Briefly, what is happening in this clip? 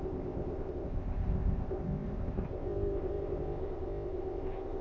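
Big-bike motorcycle engine pulling hard at highway speed with wind noise. The engine pitch climbs steadily, drops briefly at a gear change and climbs again.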